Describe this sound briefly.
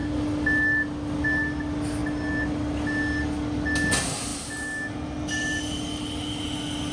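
Concrete mixer truck reversing.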